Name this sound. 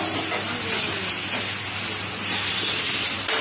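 ladle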